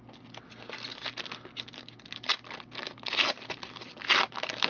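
Shiny foil wrapper of an Upper Deck Spectrum baseball card pack crinkling and tearing as it is pulled open by hand. It comes as an irregular run of crackles, loudest about three and a half and four and a half seconds in.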